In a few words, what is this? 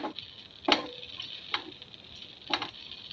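frying shallots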